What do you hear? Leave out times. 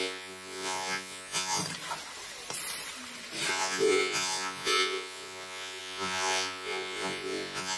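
Chicken pieces sizzling in hot masala in a metal kadai, stirred with a metal ladle that scrapes and knocks against the pan over and over at an uneven pace.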